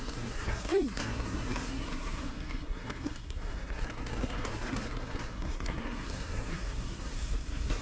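Mountain bike riding down loose dirt and pine-needle singletrack: a steady deep rumble of wind on the camera microphone and tyres on the trail, with a few small knocks from the bike over bumps.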